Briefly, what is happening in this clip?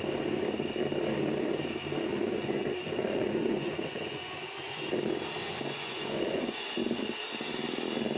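Electric hand mixer running steadily, its beaters whipping egg whites and cream of tartar toward meringue, with the beaters scraping the bowl now and then.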